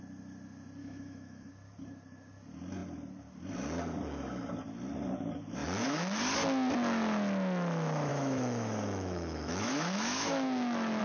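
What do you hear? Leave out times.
A car door opening and shutting.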